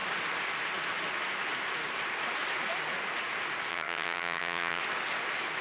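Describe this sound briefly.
Studio audience applauding steadily.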